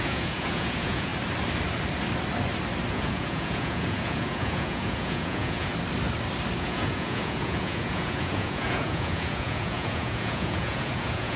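Imanpack Moonlight PBB horizontal flow-wrapping machine running, wrapping stacks of plastic plates in film: a steady, even wash of machine noise with a low hum underneath.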